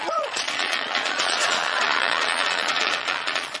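Studio audience laughter, a big laugh that swells and then fades near the end.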